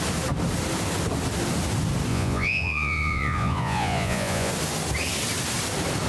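Water sloshing and rushing around a log flume boat. About three seconds in, a pitched sound glides downward over a second or two.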